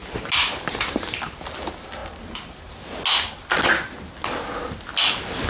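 A handful of short, sharp scuffs and scrapes, about six in all and spaced unevenly: handling and footstep noise from someone moving among sheet-metal ducts on a gritty concrete floor.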